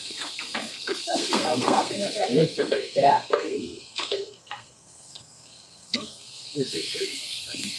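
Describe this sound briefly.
Pork chops sizzling on an open barbecue grill, with sharp clicks of metal on the grate as the meat is handled.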